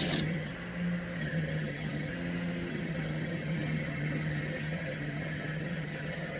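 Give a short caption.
A faint steady low hum.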